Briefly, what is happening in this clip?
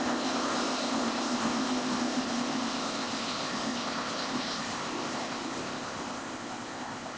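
Paris Metro MP 73 rubber-tyred train running through a tunnel, heard from the front of the car: a steady rolling noise with a low hum that wavers slightly in pitch.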